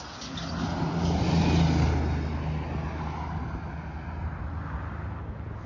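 A heavy truck driving past on the interstate: a low engine drone with tyre and road noise, swelling to its loudest about one and a half seconds in, then slowly fading.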